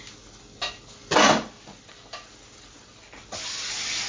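A single sharp knock of kitchenware about one and a half seconds in, with a few light clicks around it. Then, from about three and a half seconds in, a steady sizzling hiss starts suddenly from the hot pan of chili-and-meat enchilada filling.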